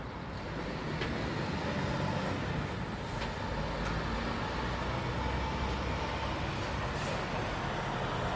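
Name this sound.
truck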